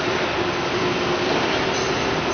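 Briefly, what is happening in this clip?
Steady mechanical noise with a faint, constant low hum, unchanging in level.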